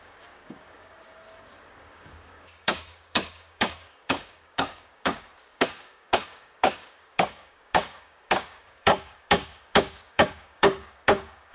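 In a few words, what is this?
hammer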